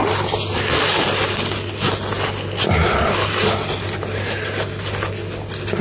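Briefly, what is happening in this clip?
Paper towel rubbing and rustling against a camera's plastic battery compartment, with a few soft knocks as the camera is handled in a cardboard box.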